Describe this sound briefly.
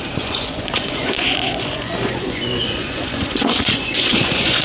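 Bare hands digging and scooping in wet, sticky mud: scattered squelches and small clicks.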